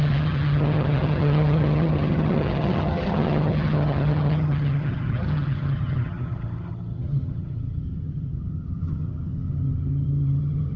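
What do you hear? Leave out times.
Motorcycle engine pulling uphill under wind rush.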